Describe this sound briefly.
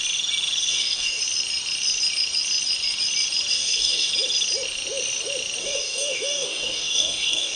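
Night insects chirping in steady, repeating high trills.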